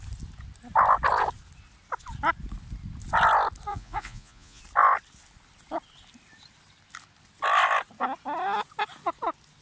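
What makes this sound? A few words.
chicken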